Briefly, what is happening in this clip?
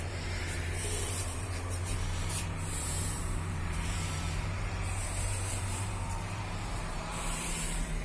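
Wind blowing over the phone's microphone outdoors.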